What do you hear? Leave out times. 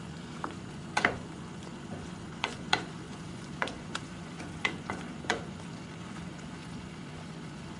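Wooden spatula stirring chicken, glass noodles and green onions in a stainless steel pot, knocking against the pot's side in irregular sharp clicks over a steady sizzle from the pan.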